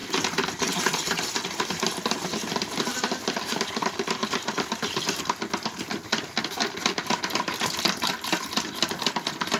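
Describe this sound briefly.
Several lambs sucking on the teats of a milk-feeding bucket, a dense run of rapid clicks and smacks.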